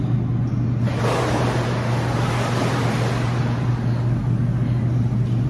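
Water splashing and sloshing in an indoor swimming pool, rising from about a second in as a swimmer comes up out of an underwater handstand, over a steady low hum.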